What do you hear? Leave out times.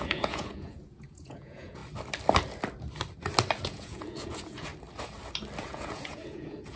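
Paper sandwich wrapper and takeout bag crinkling and rustling in irregular crackles as the food and packaging are handled.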